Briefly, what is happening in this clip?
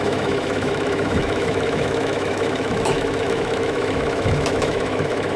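Prinz Magnon Super 8 film projector running, its motor and film-transport mechanism making a steady mechanical clatter with a few sharp clicks.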